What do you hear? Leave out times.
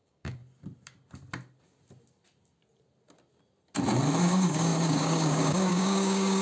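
Glass-jar countertop blender puréeing tomatoes, serrano chiles, onion and garlic with water. A few handling knocks as the jar goes onto the base.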